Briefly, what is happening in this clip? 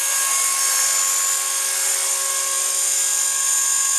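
Electric EXI 450 SE RC helicopter (a T-Rex 450 clone) in flight: a steady high-pitched whine from its brushless motor and gears over the rotor noise.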